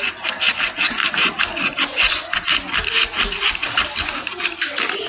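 Fingertips rapidly scratching across soft chalk pastel sticks to raise chalk dust, a dry rhythmic scraping of about five strokes a second.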